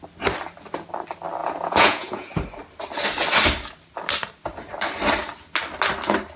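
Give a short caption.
A stiff cardboard collector's box being worked open by hand on a wooden table: irregular scrapes, rustles and knocks of card against card and against the tabletop, with a few louder knocks.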